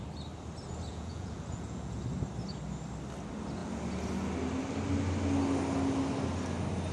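A heavy engine running, growing louder to a peak about five and a half seconds in and then easing off slightly, over steady town traffic noise.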